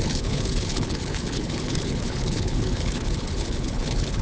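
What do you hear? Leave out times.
Steady road noise heard inside a moving car on a wet highway: tyre hiss and a low engine rumble, with raindrops ticking on the windshield.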